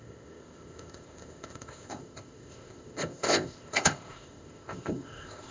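Soft scattered clicks and scrapes of needle-nose pliers and a 20 A ceramic fuse against its metal clip holder as the fuse is pushed into place, coming in after a couple of quiet seconds.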